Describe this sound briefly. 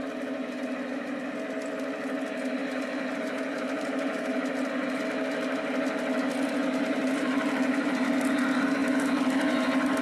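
Two LGB F7 garden-scale model diesel locomotives hauling a freight train: a steady motor-and-gear hum that grows louder as the train approaches.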